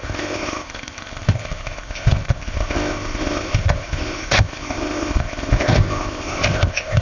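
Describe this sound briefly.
Dirt bike engine running at varying throttle, its note rising and falling, while the bike rattles over a rocky trail with frequent knocks and clatter from the chassis and suspension.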